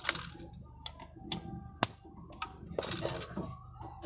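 Plastic clicks and rattles from a Mitsubishi Adventure side mirror's folding mechanism worked by hand as its coil spring is set under tension: about six sharp clicks, the sharpest about two seconds in, with short rattling bursts near the start and about three seconds in.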